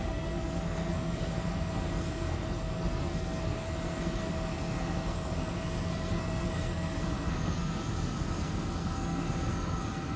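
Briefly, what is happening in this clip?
Helicopter in flight heard from inside the cabin.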